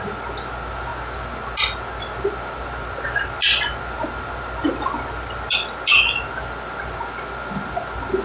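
Metal fork and spoon clinking against a ceramic plate while eating: four sharp clinks, the loudest near the middle and the last two close together.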